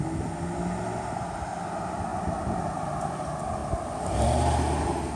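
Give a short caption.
2009 Ford F-150's 5.4-litre V8 accelerating, its pitch rising.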